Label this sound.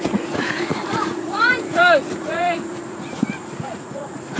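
children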